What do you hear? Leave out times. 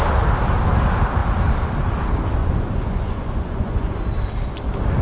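Steady wind rumble on a bicycle-mounted microphone while riding along a highway shoulder.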